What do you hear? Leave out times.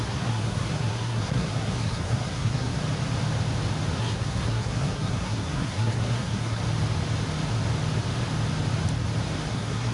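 Steady road and engine noise inside a car cruising on a motorway: a low, even drone with tyre hiss.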